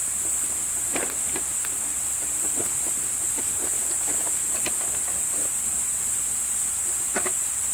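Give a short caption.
Steady high-pitched chorus of insects, with scattered light clicks and knocks.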